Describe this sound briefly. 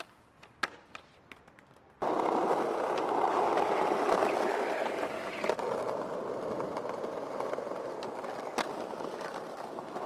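Skateboard wheels rolling over stone paving slabs, a steady gritty rumble.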